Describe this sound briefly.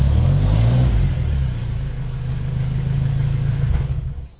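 A motor vehicle engine running, its pitch rising and falling as it is revved.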